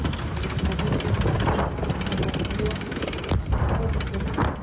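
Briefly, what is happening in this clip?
Dense, continuous rapid gunfire and explosions from a night live-fire military exercise.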